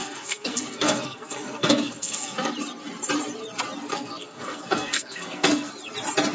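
Small bells on a toddler's silver anklets jingling in short, irregular shakes, roughly one or two a second, as she climbs steps on hands and feet.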